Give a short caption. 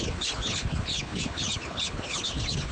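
Eurasian blackbird nestlings begging.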